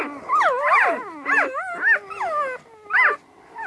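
A litter of one-day-old puppies whining and squealing, several high cries at once that swoop up and down in pitch; they thin out to a few short cries with gaps after about two seconds. The puppies are crying for their mother, who has been taken out of the box.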